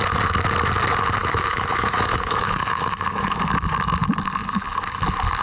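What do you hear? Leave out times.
Heavy spray of water from a hose pouring down onto a steel ship's deck and splashing right over the camera.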